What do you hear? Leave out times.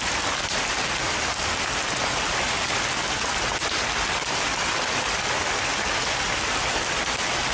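Steady rain falling, an even hiss.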